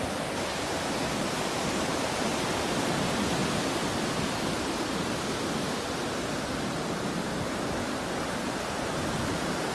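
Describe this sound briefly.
Ocean surf breaking and washing up the sand.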